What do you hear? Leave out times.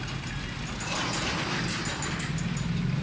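Road traffic passing close by.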